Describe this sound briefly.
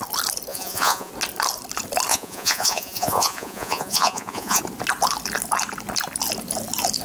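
Close-miked mouth sounds of chewing and crunching cloud popping cotton candy, with a dense run of quick crackles and clicks all the way through.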